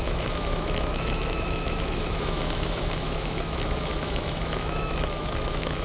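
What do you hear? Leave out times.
Cessna 172's piston engine and propeller droning steadily, heard from inside the cabin on landing approach, with a steady whine over a deep rumble.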